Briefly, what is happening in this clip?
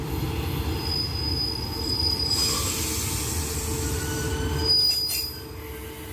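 Diesel railcar train pulling into a station and slowing past at close range. Its wheels and brakes squeal.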